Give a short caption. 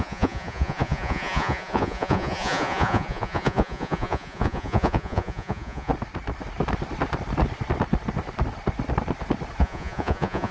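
Steady rumble and clatter of a passing Norfolk Southern double-stack intermodal freight train, mixed with wind buffeting the microphone.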